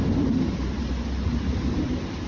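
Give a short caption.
Thunder rumbling.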